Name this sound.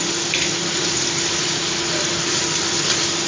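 frying food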